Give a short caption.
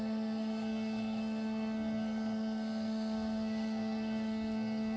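Jet turbine noise on a flight line: a steady, loud hum with a stack of higher whining tones that does not change.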